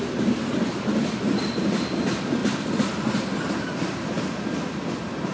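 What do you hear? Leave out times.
Loaded covered hopper cars of a BNSF grain train rolling past: a steady rumble of steel wheels on rail, with runs of clickety-clack as the wheel trucks cross rail joints.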